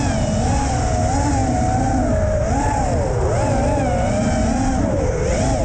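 Racing quadcopter's brushless motors and propellers whining, the pitch swooping up and down constantly with the throttle, with a steady low rumble underneath, as picked up by the camera on board the quad.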